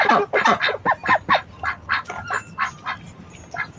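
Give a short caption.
A flock of ducks and chickens calling together.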